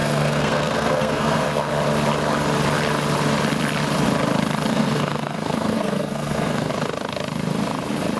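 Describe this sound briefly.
Eurocopter EC145 air-ambulance helicopter hovering low, setting down on grass and running on the ground. There is a steady rotor beat with a thin high turbine whine, holding unbroken throughout.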